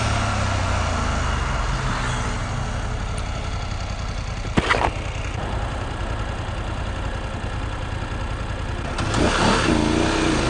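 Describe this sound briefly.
BMW motorcycle at road speed over wind rush.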